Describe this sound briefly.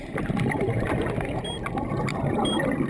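Underwater rushing and bubbling of turbulent water in a strong current, muffled through the camera's underwater housing.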